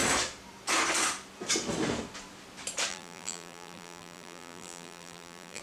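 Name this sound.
jar and spoon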